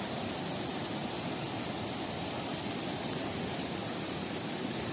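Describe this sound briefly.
Floodwater of a swollen river rushing and churning.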